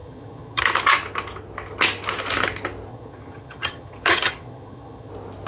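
Sharp plastic clicks and clacks of a keycap puller gripping and prying a keycap off an HP GK100 mechanical keyboard: about six separate clicks, the loudest about two seconds in and just after four seconds in.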